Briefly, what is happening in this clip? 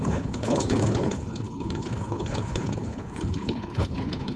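Cabin noise inside an Iveco electric city bus under way: road noise and dense rattling of the body and fittings.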